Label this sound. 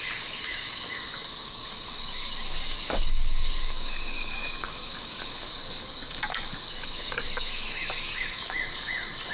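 insects and bird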